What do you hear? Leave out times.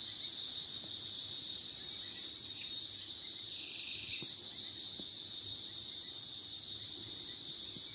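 Dense, steady, high-pitched chorus of insects with a fine pulsing texture.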